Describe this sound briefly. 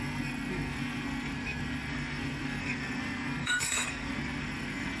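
Handheld induction brazing heater running steadily while it heats a copper tube joint to brazing temperature.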